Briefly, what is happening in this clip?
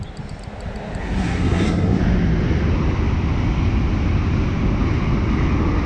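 An aircraft passing overhead.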